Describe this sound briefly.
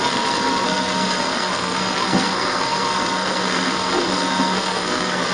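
Electric motors of a LEGO gantry robot running as it moves its head across the game board.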